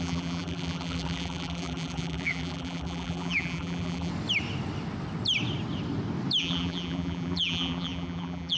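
Osprey calling: a series of seven sharp, whistled notes about one a second, starting faint, growing louder, then easing off.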